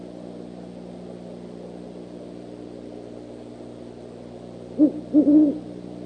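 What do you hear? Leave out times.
Great horned owl hooting.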